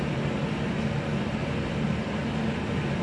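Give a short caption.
A steady low mechanical hum from a running machine, unchanging throughout.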